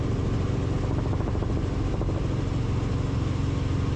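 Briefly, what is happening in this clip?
Helicopter in flight: a steady, loud drone of engine and rotor that holds level the whole time.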